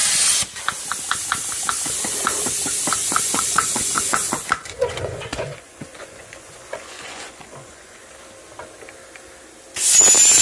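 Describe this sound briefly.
Plasma cutter cutting out steel brackets.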